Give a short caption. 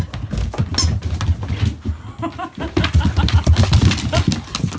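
Akita dogs playing: repeated short, high-pitched squeaks.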